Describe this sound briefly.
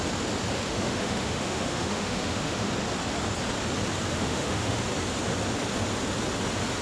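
Steady, even rush of water from a waterfall.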